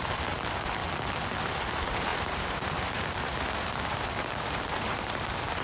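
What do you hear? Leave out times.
Steady rain falling, with a dense patter of individual drops ticking close to the microphone.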